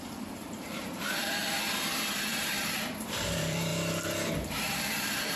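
Syil X7 CNC mill running a tapping cycle, with flood coolant hissing and splashing over the aluminium work. About three and a half seconds in, a louder steady machine hum rises for about a second, then drops back.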